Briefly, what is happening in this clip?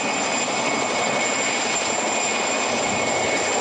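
Helicopter running at full power close by: a dense rotor chop with a high steady turbine whine.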